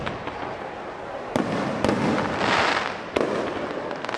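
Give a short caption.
Aerial fireworks display.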